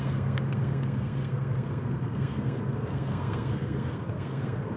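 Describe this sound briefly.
A steady low hum under a rushing noise, with a few faint ticks.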